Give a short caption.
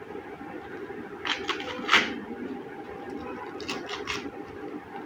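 Fresh ears of sweet corn being husked by hand.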